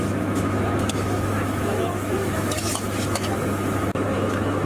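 A metal ladle stirring boiled chickpeas into gravy on a large flat iron griddle: the chickpeas are poured from a steel bowl, and the ladle clinks and scrapes against the griddle a few times, most often past the middle. Under it there is a steady low hum.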